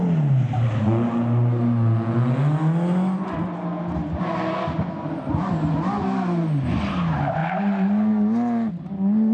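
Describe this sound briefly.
Rally car engines at full throttle, several cars in turn: the revs climb and drop again and again with gear changes and lifts off the throttle as each car comes past.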